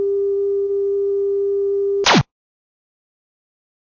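Steady test-card tone, a single low beep held for about two seconds. It is cut off by a short burst of static with a falling pitch sweep.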